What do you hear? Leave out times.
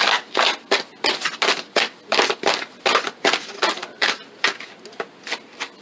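A deck of oracle cards being shuffled by hand.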